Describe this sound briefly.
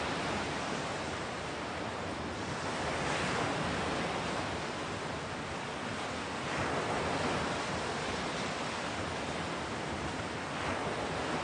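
Ocean surf breaking on the shore.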